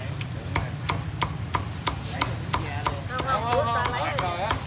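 Cleaver chopping crackling-skinned roast pork (heo quay) on a thick round wooden chopping block: steady sharp knocks, about three a second.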